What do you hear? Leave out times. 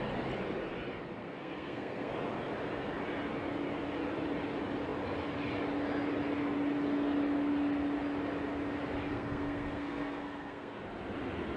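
Jet airliners' turbofan engines running at low power as the aircraft roll and taxi.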